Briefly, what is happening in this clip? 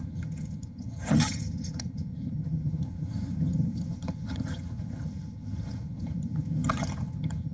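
Low rustling and handling noise of a baby crawling over blankets and toys.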